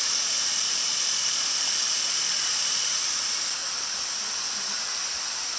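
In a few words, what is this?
ambience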